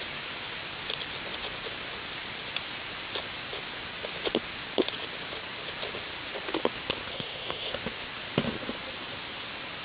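Scattered sharp clicks and taps over a steady faint hiss, the two loudest about half a second apart near the middle.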